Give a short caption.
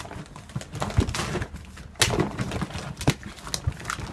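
A cat rummaging inside a plastic bin of wrapping-paper rolls: irregular crinkling and rustling of paper with many small knocks and clicks as the cardboard rolls shift against the plastic.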